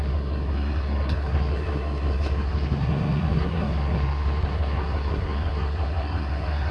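Ram 3500's 6.7-litre Cummins inline-six turbodiesel idling steadily, heard close to the tailpipe.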